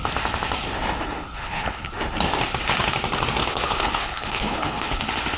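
Paintball markers firing fast strings of shots, a rapid patter of sharp pops that is thickest in the middle and latter part.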